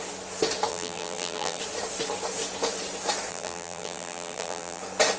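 Chili paste and onions sizzling and hissing in a hot steel wok, sending up steam, while a metal ladle stirs and scrapes it with scattered clinks. A quick run of sharp ladle knocks against the wok comes near the end.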